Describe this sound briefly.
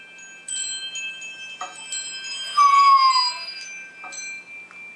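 Wind chimes ringing.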